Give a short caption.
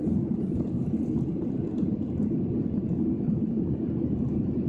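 Steady noise of a jet airliner's cabin in the climb after takeoff: engines and rushing air, loud and even throughout.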